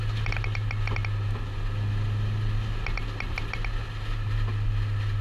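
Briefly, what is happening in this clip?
Car engine running at speed heard from inside a stripped-out race car's cabin, its steady hum stepping in pitch a few times.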